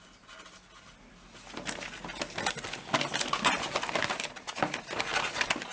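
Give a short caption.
Folded paper instruction leaflet rustling and crackling as it is handled and unfolded.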